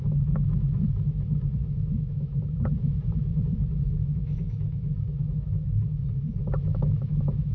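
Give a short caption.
Volvo EC220 DL excavator's diesel engine running steadily with a deep rumble, broken by short louder noisy surges.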